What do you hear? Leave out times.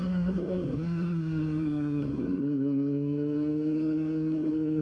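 Kawasaki ZX-25R's 250cc inline-four engine under way, its pitch rising and falling with the throttle.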